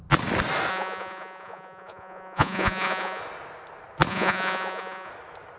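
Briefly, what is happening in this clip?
.357 Magnum revolver fired double action with Hornady LEVERevolution 140-grain FTX loads.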